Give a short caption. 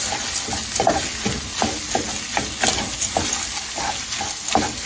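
A wooden spoon stirring rice and vegetables in a pan, knocking and scraping against the pan at irregular intervals, over a low sizzle of frying. The rice is toasting in the oil with the vegetables before the fish stock goes in.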